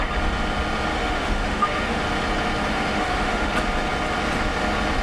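Fire apparatus engines running at idle: a steady low rumble with several steady tones held over it.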